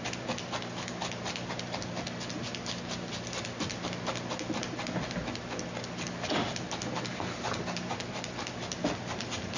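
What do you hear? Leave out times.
Felting needle stabbing repeatedly into wool roving, punching through into a burlap-covered work pad: faint, rapid, even pokes.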